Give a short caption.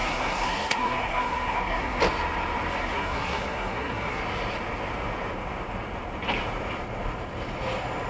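Steady road and engine rumble of a car driving slowly in city traffic, heard from inside the car, with a faint steady tone, a couple of short hisses and a few sharp clicks.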